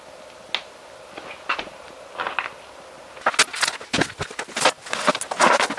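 A few faint clicks, then from about halfway through a run of sharp metallic clacks and knocks as a folding aluminium work platform is opened out and set down, with footsteps among them.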